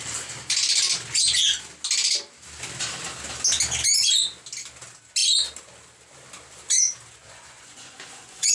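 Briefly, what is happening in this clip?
Small cage birds flapping their wings in repeated short, irregular flurries.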